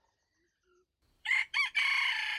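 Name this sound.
rooster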